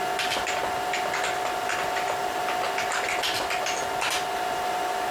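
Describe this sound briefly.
Keys being typed on a computer keyboard.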